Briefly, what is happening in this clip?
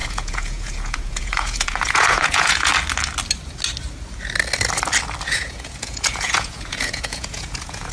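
Snap-off utility knife blade shaving and scraping a bar of soap, the soap crumbling into flakes.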